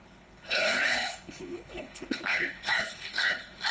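A girl's long, loud burp beginning less than a second in, followed by several shorter vocal bursts.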